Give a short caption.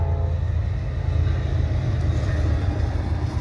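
Norfolk Southern diesel locomotives passing.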